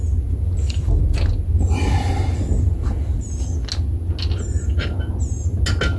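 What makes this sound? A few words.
bird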